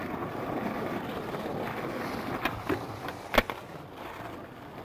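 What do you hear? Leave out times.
Skateboard wheels rolling over concrete.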